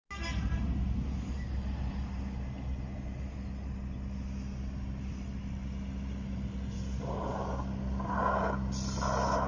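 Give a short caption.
Scania truck with a refrigerated semi-trailer passing close by, its diesel engine running.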